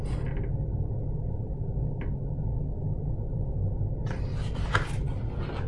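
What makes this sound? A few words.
book pages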